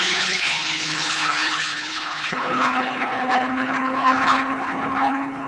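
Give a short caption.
Two-stroke 500cc Grand Prix racing motorcycles running at high revs. The engine note holds steady, stepping in pitch a couple of times.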